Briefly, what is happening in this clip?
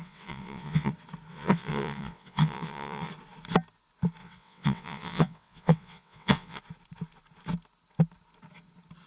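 Water splashing and sloshing as someone wades through shallow water beside a stand-up jet ski, with irregular sharp knocks and bumps. The engine is not running.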